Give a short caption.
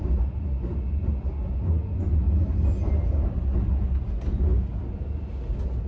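Inside an MTR C-train electric metro car on the move: a steady rumble of wheels on rail with a faint whine and occasional knocks.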